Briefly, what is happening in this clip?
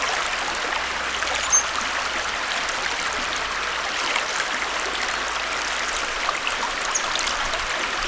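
Shallow, fast-flowing river running steadily over its bed.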